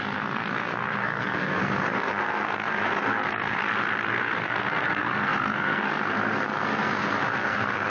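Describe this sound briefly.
A pack of KTM 690 Duke race motorcycles, single-cylinder four-strokes, running hard at racing speed. The engine notes rise and fall through gear changes and as the bikes pass.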